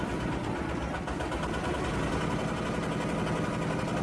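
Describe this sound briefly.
Engine of a small river car ferry running steadily as the ferry moves off from the landing and crosses the river.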